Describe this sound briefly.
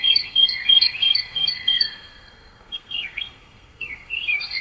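Songbirds singing in the tree canopy.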